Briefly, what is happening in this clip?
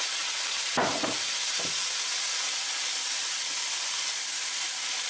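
Canned black beans and their liquid sizzling in a hot frying pan of oil and fried garlic: a steady, even hiss as the cold liquid hits the hot oil.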